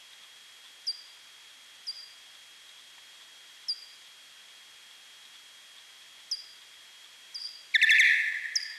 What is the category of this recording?
Soundscapes > Nature